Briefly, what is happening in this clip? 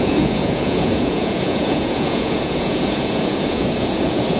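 A Stockholm Metro C6 subway car running through a tunnel, heard from inside the car: a steady loud rumble of wheels on the rails.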